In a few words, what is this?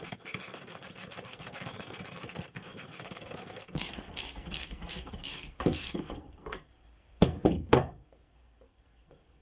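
ratchet wrench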